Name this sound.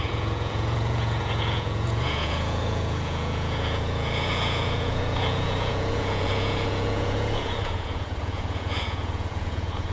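motorcycle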